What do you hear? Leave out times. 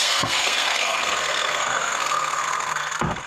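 Corded circular saw cutting through a wooden board.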